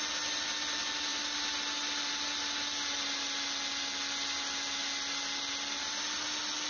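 Handheld electric drill running at a steady speed, its bit boring out an aircraft rivet in a thick aluminium angle; a steady, even whine with no change in pitch.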